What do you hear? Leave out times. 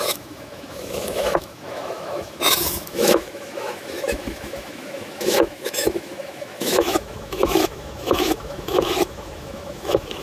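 Large knife cutting fresh pineapple and bell pepper on a wooden cutting board: sharp knocks of the blade hitting the wood.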